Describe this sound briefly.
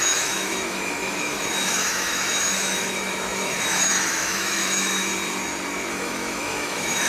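Stick vacuum cleaner running on carpet: a steady high motor whine over rushing airflow.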